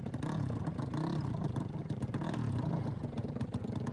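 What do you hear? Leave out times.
Two dirt bike engines revving at a drag-race start line.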